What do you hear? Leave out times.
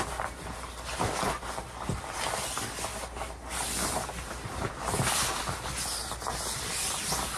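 Yellow PVC rain pants rustling and crinkling as the wearer shifts about and handles her top over the waistband, in scattered short strokes.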